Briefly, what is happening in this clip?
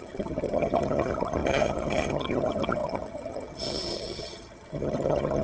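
Scuba diver breathing through a regulator heard underwater: a short hiss of inhalation.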